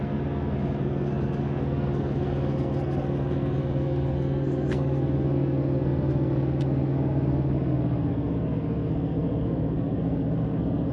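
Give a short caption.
Electric trolling motor on a bass boat running with a steady hum, its tone shifting in steps a few times as the speed changes.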